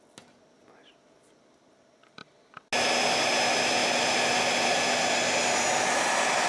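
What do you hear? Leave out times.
Ordinary handheld hair dryer switched off and spinning down.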